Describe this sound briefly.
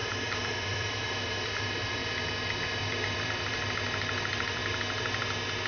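Steady hum of a Wyse 286 PC running, with several steady tones over it, and a rapid run of light clicks from a keyboard key pressed over and over.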